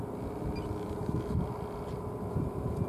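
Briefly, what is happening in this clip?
Low rumble of wind on the microphone.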